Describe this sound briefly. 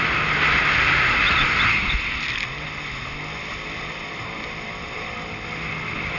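Jet ski engine running under way, its pitch stepping up and down several times as the throttle changes.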